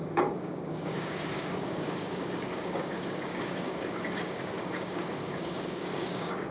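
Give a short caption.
Kitchen tap running into a stainless steel sink as frozen corn kernels are rinsed in a plastic colander under the stream.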